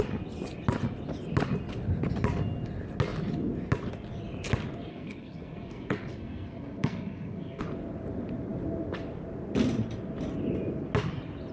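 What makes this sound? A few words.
basketball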